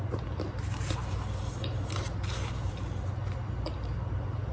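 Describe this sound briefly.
Chunks of compressed cornstarch crumbled between fingers and chewed: irregular squeaky, lightly crunchy crackles over a steady low hum.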